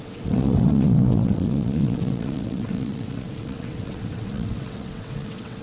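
A thunderclap breaks about half a second in and rumbles on, fading away over the next few seconds, over the steady hiss of falling rain.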